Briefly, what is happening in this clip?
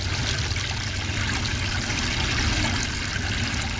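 Water spraying from a hose nozzle into a Weber Smokey Mountain's metal water pan, splashing steadily as the pan fills.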